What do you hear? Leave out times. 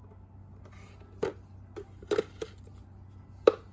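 Hard plastic parts of a cordless handheld vacuum cleaner clicking and knocking together as they are handled.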